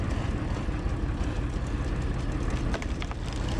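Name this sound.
tractor engine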